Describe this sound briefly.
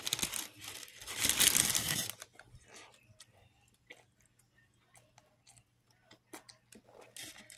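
Aluminium foil wrapper on a burrito crinkling and tearing as it is handled.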